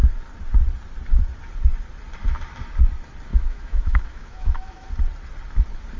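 A steady series of low thuds, about two a second, like rhythmic knocking or handling bumps on the microphone.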